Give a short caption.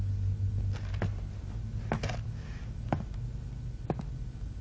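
Soft rustling of paper sheets being handled and read.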